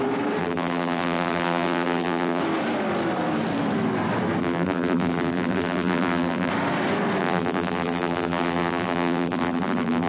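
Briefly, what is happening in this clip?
A pack of late model stock cars' V8 engines running at race speed, loud and continuous. Many engine notes overlap, their pitch sweeping up and down again and again as the cars lift for the turns and power off them.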